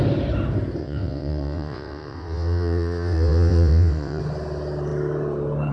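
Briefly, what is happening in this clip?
Loud car engines revving and accelerating.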